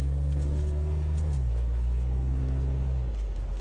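Superchips-tuned Jeep Wrangler engine pulling under throttle, heard from inside the cabin: a loud, steady low drone whose pitch steps down slightly about one and a half seconds in, then falls away about three seconds in as the load comes off.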